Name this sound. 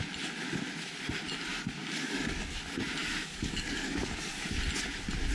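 footsteps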